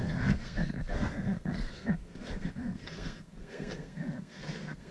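Footsteps crunching irregularly on a packed snow trail, with breathing close to the microphone.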